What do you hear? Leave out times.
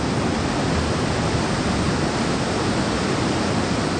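Wind rushing through forest trees in a steady hiss.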